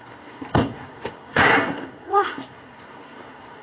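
A football is kicked with a sharp thud, then under a second later a louder bang with a short ringing decay as the ball strikes something hard.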